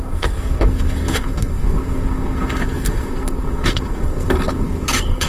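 Scattered light clicks and taps, with one sharper knock about half a second in, over a faint low rumble.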